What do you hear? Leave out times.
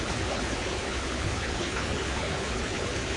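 Steady splashing of water pouring from an inflow pipe onto the surface of a koi tank.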